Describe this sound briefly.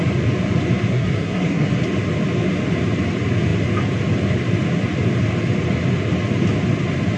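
Steady whir of a kitchen extractor fan.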